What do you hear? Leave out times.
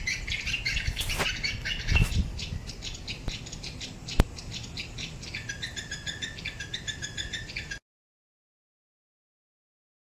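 Edible-nest swiftlets calling.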